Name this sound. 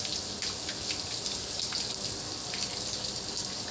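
water spray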